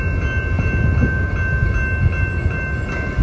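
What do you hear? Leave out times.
A railway crossing warning bell ringing steadily over the low rumble of a passing freight train's cars.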